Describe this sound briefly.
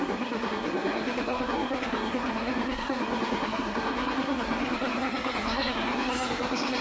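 Narrow-gauge steam locomotive working a train uphill: the steady noise of its exhaust and running grows louder as it approaches.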